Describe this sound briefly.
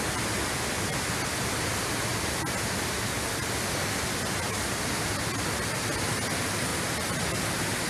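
A tall waterfall: a steady, even rush of falling water.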